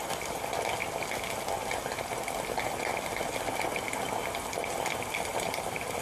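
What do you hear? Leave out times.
Water heating to a boil in a small covered pan over a burning alcohol stove.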